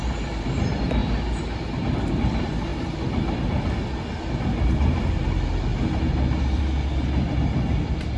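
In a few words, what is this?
rumble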